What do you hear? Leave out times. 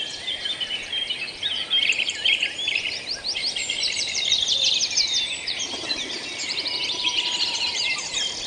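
Chorus of songbirds singing: many overlapping chirps and fast trills, with several birds calling at once.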